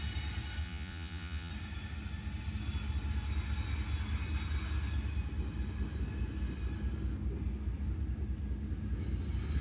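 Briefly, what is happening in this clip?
Two GE diesel locomotives working as mid-train helpers on a loaded coal train, a CSX ES44AH and an AC4400CW, pass over a stone viaduct with a steady engine drone and a deep rumble.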